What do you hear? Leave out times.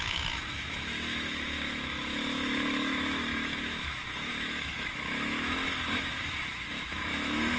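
Dirt bike engine heard from the rider's helmet camera while riding a forest trail.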